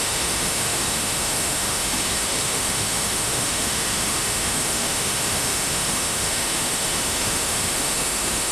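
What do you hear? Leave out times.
Narrow-gauge steam locomotive standing and blowing off steam low around its cylinders.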